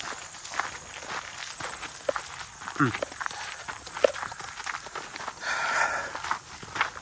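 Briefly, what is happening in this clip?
Footsteps of a hiker walking over a rough, uneven trail.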